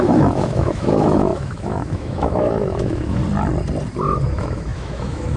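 Lions growling and snarling in a squabble over a hippo carcass, loudest in the first second and a half, then quieter, broken growls.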